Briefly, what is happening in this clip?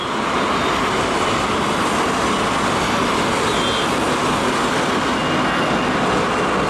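Jet engines of an Air India Airbus A320-family airliner climbing out after takeoff.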